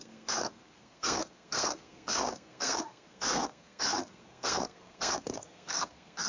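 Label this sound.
marker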